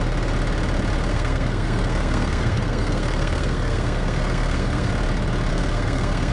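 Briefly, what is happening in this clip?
Class 33 diesel locomotive's Sulzer eight-cylinder engine running steadily, heard from inside the cab.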